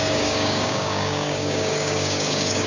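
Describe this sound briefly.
High-pressure washer spraying a jet of water onto the corrugated steel plates of a plate heat exchanger: a steady hiss of spray with a constant hum under it.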